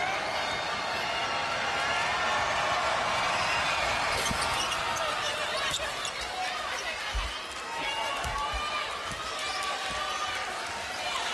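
Live basketball game sound: crowd voices in the arena throughout, with a few sharp knocks and, in the second half, a basketball thumping on the hardwood court as it is dribbled.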